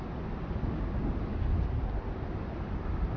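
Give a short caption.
City street traffic noise: a steady low hum of road vehicles that swells several times as vehicles pass.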